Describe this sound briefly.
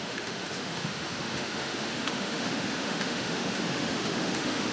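Rushing water of a mountain river in a gorge, a steady noise that grows gradually louder.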